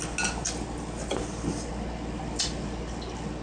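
Light clicks and clinks of tableware: chopsticks and a small glass soy-sauce dish being handled. There are about five short clicks spread over a few seconds, the sharpest near two and a half seconds in.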